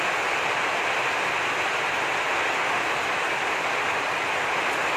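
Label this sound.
hiss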